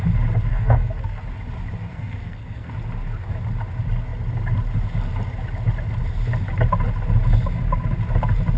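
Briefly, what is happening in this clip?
Small sailboat under sail: a steady low rumble of wind on the microphone and water rushing along the hull. A few sharp knocks from the boat are heard along the way.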